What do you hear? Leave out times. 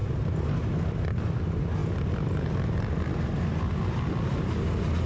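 Dirt bike engines running.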